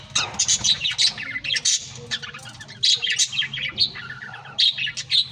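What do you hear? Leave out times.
A colony of budgerigars chattering, with dense, rapid high chirps and twitters.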